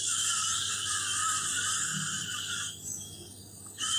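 An insect buzzing steadily and high-pitched for almost three seconds, then cutting off.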